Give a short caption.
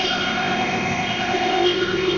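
RK3020 CNC stone router's spindle cutting a stone slab.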